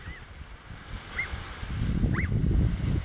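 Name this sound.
wind and surf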